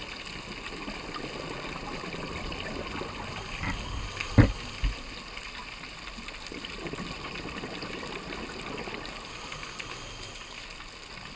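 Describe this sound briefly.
Underwater ambience on a scuba dive: a steady watery hiss.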